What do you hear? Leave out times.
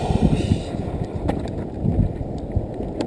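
Wind buffeting the camera microphone and water lapping at an inflatable boat.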